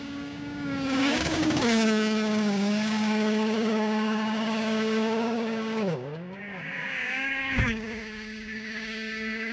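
Rally car engines at high revs on a gravel stage, the note held steady for several seconds and dropping sharply as the driver lifts or shifts. A single sharp bang about seven and a half seconds in.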